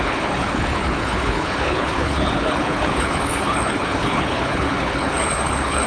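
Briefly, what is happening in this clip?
Steady city street traffic noise.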